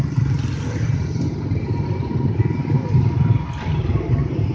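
Dense traffic of many motorcycles crossing at low speed: small engines running and pulling away together in a steady, fluctuating rumble.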